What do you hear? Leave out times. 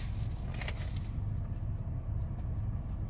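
Steady low rumble of a car running, heard inside the cabin, with scattered crinkles of a paper burger wrapper and chewing on top.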